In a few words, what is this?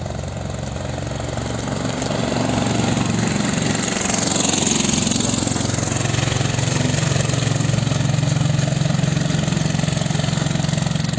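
snowplow truck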